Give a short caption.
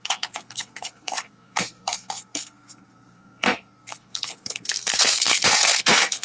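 Upper Deck hockey card pack wrappers being torn open and crinkled, with cards shuffled between, in repeated bursts.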